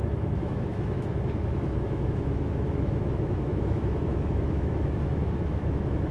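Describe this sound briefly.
Passenger train running along the line, heard from inside the carriage: a steady low rumble of wheels on rail.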